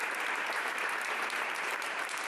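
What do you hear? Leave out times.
An audience applauding, a steady round of many hands clapping.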